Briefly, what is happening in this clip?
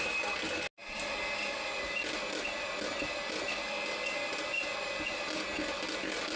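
Electric hand mixer running, its beaters whipping butter and cooked custard into a buttercream: a steady motor whine with light ticking from the beaters in the bowl.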